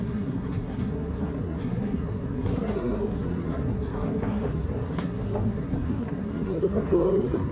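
Ringside ambience at a live pro boxing bout: a steady murmur and rumble of the hall, with scattered sharp knocks from the ring. A raised voice calls out about six and a half seconds in.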